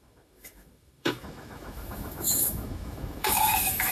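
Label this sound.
tea making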